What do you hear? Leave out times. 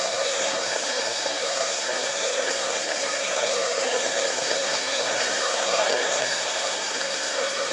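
Handheld hairdryer blowing steadily over wet acrylic paint on a canvas, pushing the base colours across it in a Dutch pour.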